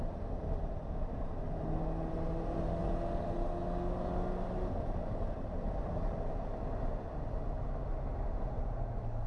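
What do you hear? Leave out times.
Mercedes SLK R170 with an aftermarket exhaust, heard from inside the cabin, accelerating hard.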